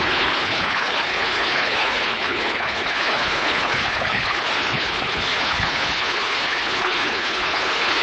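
Wind blowing across the microphone: a steady rushing hiss with uneven low rumbles from gusts hitting the mic.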